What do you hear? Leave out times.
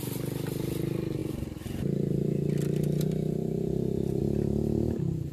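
An engine running steadily with a low, even hum.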